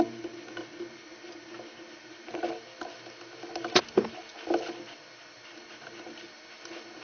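Light, scattered clicks and taps of a circuit board and soldering iron being handled while electrolytic capacitors are desoldered from a power supply board. The sharpest click comes about three and a half seconds in, as a capacitor is pulled free.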